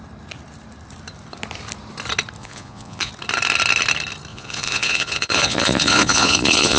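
A folding tripod carried in a dog's mouth clinking, rattling and scraping against the gangway and dock decking. It is faint and sparse at first, then turns into dense clatter about two-thirds of the way through.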